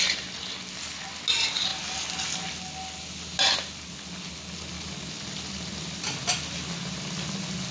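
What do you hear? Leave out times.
A spatula scraping and knocking against a wok in irregular strokes while a stir-fry is turned over, over a steady sizzle of frying.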